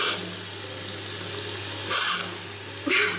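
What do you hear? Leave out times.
A girl crying, with short sniffles and sobs.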